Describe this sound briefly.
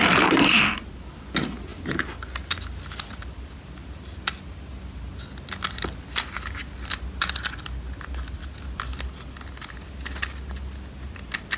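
Small plastic toy helicopters being handled: scattered light clicks and taps of plastic on plastic and on a hard tabletop.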